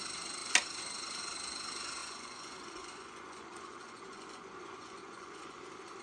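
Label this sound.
engine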